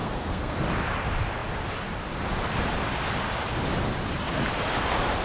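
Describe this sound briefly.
Strong wind rumbling on the microphone over the wash of waves breaking on a beach, the surf hiss swelling and easing.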